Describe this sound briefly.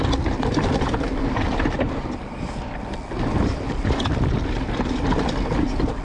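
Transition Sentinel full-suspension mountain bike ridden down a trail: steady rush of wind on the microphone and rolling tyre noise, with frequent short rattles and knocks from the bike over rough ground.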